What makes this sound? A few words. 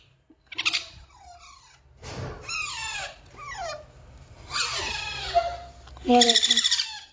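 parrot chick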